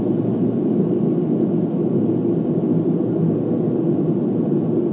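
Steady drone of a Widerøe Dash 8 turboprop's engines and propellers heard inside the cabin as the airliner rolls along the runway after touchdown, with no change in level.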